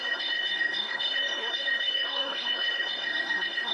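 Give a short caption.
Model railroad locomotive running on the layout.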